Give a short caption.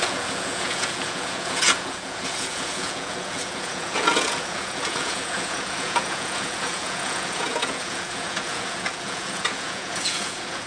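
Sharp metallic clanks and knocks at irregular intervals over a steady hiss, from work around the locomotives in a narrow-gauge railway depot.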